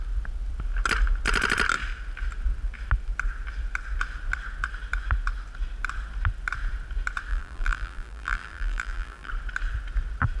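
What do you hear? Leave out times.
Paintball markers firing.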